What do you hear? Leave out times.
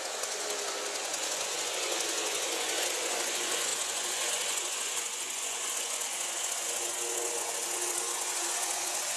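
Model trains (a TOMIX 209 series and a KATO E259 series) running on the track: a steady mechanical whir and rattle of the motors and wheels on the rails.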